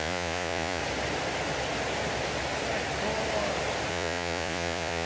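Steady rush of water flowing along an irrigation canal.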